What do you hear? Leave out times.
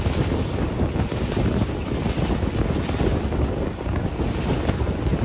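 Steady rumble of a passenger train's wheels on the rails at speed, with wind rushing and buffeting the microphone.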